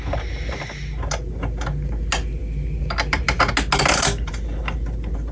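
Small metal screws and a steel mounting plate being handled and fitted onto the top of a 3D printer's aluminium frame rail: irregular light clicks and taps, with a quick flurry of clicks about four seconds in.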